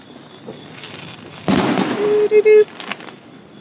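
Aerial fireworks bursting at a distance: a sharp bang a little under halfway through that dies away quickly, followed by a fainter pop about a second later.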